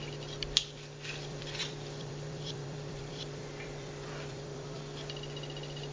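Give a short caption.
Steady low electrical hum of room tone.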